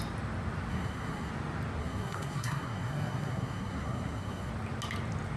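Water poured from a plastic bottle onto sugar in a stainless steel saucepan: a faint trickle with a few small clicks and drips, near the start, around two and a half seconds in, and about five seconds in.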